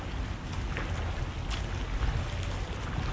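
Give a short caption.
Swimming-pool water sloshing and splashing against a camera held at the water's surface, over a low rumble of wind and handling on the microphone.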